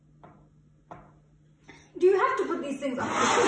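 A few faint short taps over a low steady hum, then from about one and a half seconds in loud laughing and talking.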